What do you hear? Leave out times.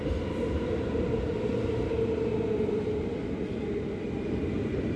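New York City subway car on the L line running steadily, heard from inside the car: a continuous loud rumble of wheels on rails and running gear, with a faint whine above it.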